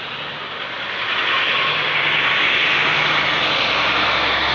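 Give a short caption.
A vehicle passing.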